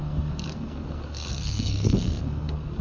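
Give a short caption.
Boat engine running steadily at trolling speed.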